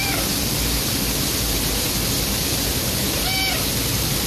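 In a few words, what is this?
cat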